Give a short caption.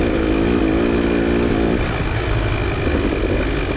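Dirt bike engine running under throttle during a cross-country race, heard from the handlebars.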